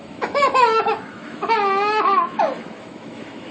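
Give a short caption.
A toddler laughing in high-pitched, wavering peals.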